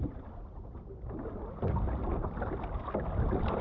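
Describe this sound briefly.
Sea water splashing and gurgling against the hull and outrigger float of a Kamanu Composites one-person outrigger canoe as it is paddled through choppy water, with irregular splashes from the waves and the paddle strokes.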